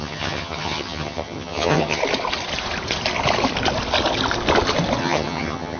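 A hooked pink salmon thrashing at the surface near the bank, a run of irregular splashes over steady moving-water noise.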